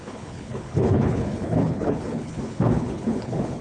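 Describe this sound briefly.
Thunderstorm sound.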